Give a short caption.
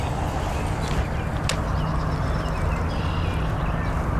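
Baitcasting reel being cranked slowly through a slow-rolled chatterbait retrieve, giving a low steady whir.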